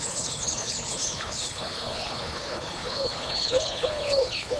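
Birdsong: small birds chirping and twittering in high notes. From about two seconds in, a lower bird call joins them, repeated in short arched notes about twice a second.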